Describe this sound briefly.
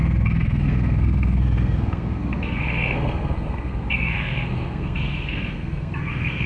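Swiftlets twittering around a swiftlet house: many short, high chirps overlapping throughout.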